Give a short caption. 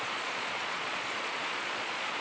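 Steady rushing of flowing river water, an even hiss that does not change.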